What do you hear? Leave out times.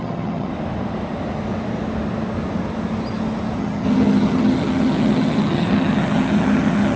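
Indian Railways electric locomotive hauling a train of tank wagons.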